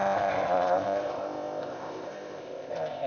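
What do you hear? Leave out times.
Rally cars, Volvo saloons among them, running flat out one after another on a gravel special stage. Each engine revs up and drops through gear changes as the car approaches and passes, with gravel spraying from the tyres.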